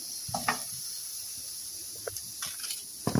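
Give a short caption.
Chopped onion pieces pulled apart by hand and dropped onto a ridged grill pan, making scattered taps and crackles over a light steady sizzle.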